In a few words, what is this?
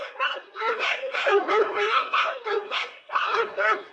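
dog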